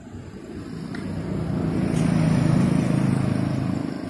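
A motor vehicle's engine passing by: a low rumble that swells to a peak about halfway through and then fades.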